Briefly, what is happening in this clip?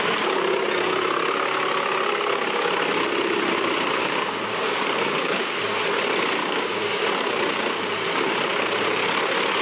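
A Chippo 8010 truck-mounted wood chipper running under load as it chips logs, its diesel engine droning with a steady hiss of chips blowing out.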